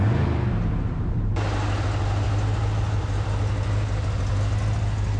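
A 1978 GMC K15's 350 cubic inch V8 runs. It revs briefly near the start, then idles steadily.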